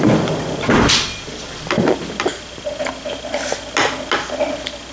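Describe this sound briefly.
A metal spoon clinking and scraping against a cereal bowl as a toddler eats: a string of irregular sharp clicks.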